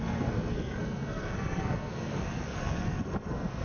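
Wind buffeting the microphone while riding a motorbike, over the steady running of many motorbike engines in dense traffic.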